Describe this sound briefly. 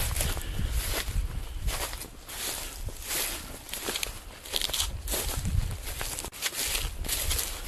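Footsteps of a person walking through grass and dry weeds, irregular and uneven, with low rumble from the microphone being carried.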